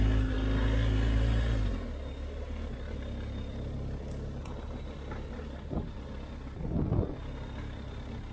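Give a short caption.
A vehicle engine running steadily.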